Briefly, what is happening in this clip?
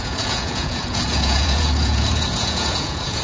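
Metal wire shopping cart rolling over parking-lot asphalt, a steady rattling noise.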